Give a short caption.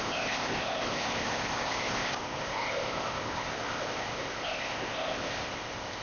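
Outdoor ambience.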